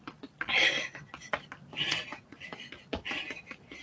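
A woman breathing hard, with three short exhales about a second apart, over many quick light taps of her feet on an exercise mat during a fast-feet drill.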